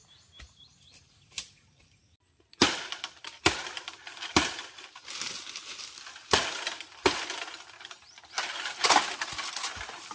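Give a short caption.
Machete chopping bamboo: many sharp chops at an uneven pace, with dry leaves and sticks rustling and cracking between them.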